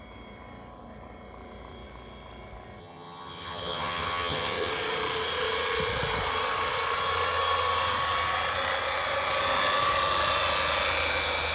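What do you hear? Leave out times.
AIPER Smart handheld rechargeable pool vacuum running, its motor giving a steady thin whine.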